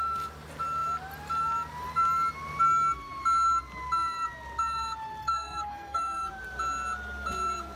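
Ambulance reversing alarm beeping about twice a second over a low engine hum, while a siren winds up for about two seconds and then slowly falls away.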